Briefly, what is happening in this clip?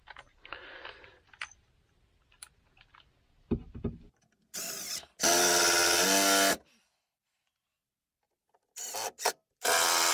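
Milwaukee cordless drill driver driving four small screws into a plywood board, one after another: each a short blip of the trigger.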